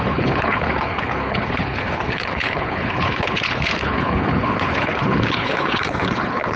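Chery Tiggo's tyres rolling slowly over a corduroy road of logs and loose boards, the wood cracking and snapping under the wheels in irregular sharp cracks over a steady rumble.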